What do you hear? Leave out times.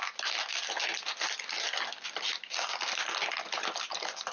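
A plastic packet of Ppushu Ppushu dry ramen-style noodle snack being crushed by hand: a dense crinkling of the wrapper with the dry noodle block crunching and crackling inside.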